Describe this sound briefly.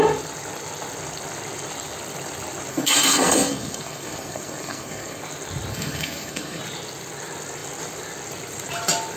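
Goat spleen frying in gravy in a metal pan with a steady sizzle, starting after a short silence.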